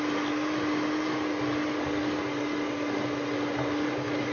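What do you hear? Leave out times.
Kenwood electric hand mixer running steadily, its beaters creaming butter and icing sugar in a glass bowl.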